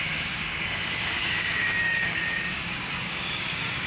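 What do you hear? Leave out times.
Motorcycle traffic on a wet street.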